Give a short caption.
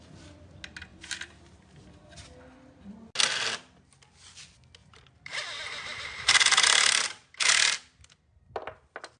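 Cordless power driver run in several short bursts, driving the bolts of a clutch pressure plate onto an engine flywheel, with light metal clicks and knocks from tools and parts between and after the bursts.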